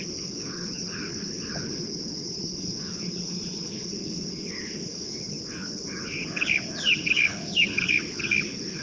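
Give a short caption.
Birds chirping in short bursts of quick calls over a steady high-pitched insect drone.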